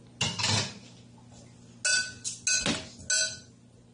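A utensil clinking against a glass mixing bowl while broccoli florets are tossed in oil and salt: a short rustle about half a second in, then several sharp ringing clinks over the last two seconds, the loudest a little past three seconds in.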